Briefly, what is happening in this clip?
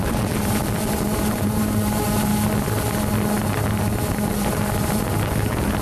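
Small radio-controlled car engine running at a steady pitch, with wind buffeting the microphone.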